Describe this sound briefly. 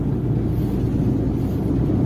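Car driving slowly on a wet dirt road, heard from inside the cabin.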